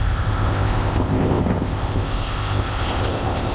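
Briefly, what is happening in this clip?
Steady, loud wind rushing over the microphone of a camera carried on a moving bicycle at riding speed, with a heavy low rumble.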